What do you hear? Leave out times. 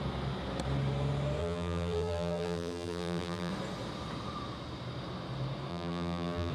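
Mid-size pickup truck idling steadily.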